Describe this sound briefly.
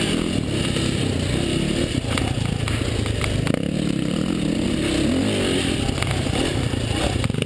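KTM dirt bike engine being ridden on a trail.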